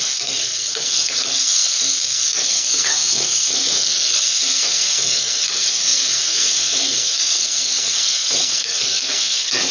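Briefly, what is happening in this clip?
Vegetables frying in hot oil in a pan, a steady sizzle, with a spoon stirring and scraping against the pan.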